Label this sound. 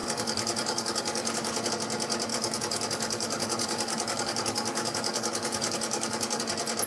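lathe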